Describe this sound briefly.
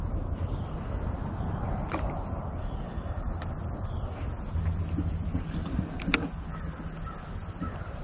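Insects trilling steadily at a high pitch, with a few sharp clicks.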